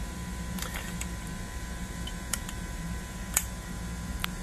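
A handful of small sharp clicks and taps as wire ends are handled and clamped in a bench vise, the sharpest about three and a half seconds in, over a steady low electrical hum.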